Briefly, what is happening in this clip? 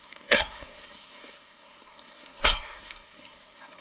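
Steel splitting wedge being driven into a log with a sledgehammer, metal striking metal with a sharp ringing clang. Three quick lighter taps set the wedge.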